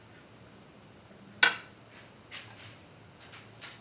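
A quiet kitchen with one sharp click about one and a half seconds in, then a few softer taps and rustles near the end.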